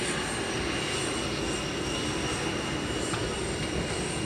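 Steady rushing air and machinery hum with a thin, constant high whine, heard inside a parked KC-135R Stratotanker's cockpit.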